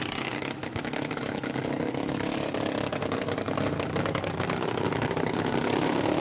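Several racing lawn mowers' small engines running together at part throttle on a lineup lap, with a rapid rattly firing note that grows gradually louder as the mowers come closer.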